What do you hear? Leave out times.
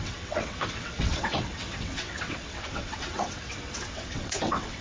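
Snap ring pliers working the snap ring on a Sherwood water pump impeller shaft: light metal clicks and small scraping sounds.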